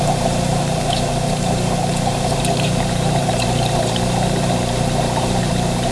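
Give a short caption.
Aquarium filter running: a faint, steady low hum with a light trickle of water and a few small ticks.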